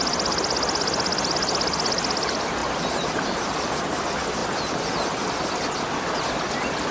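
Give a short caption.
Waterfall pouring steadily, a continuous rushing noise.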